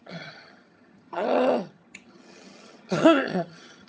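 A person clearing their throat with one long harsh rasp in the middle, among short breathy and voiced sounds, from the burn of hot chili peppers.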